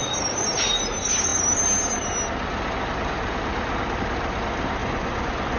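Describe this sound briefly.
CNG-powered Hyundai city bus at a stop: a high-pitched brake squeal as it pulls in.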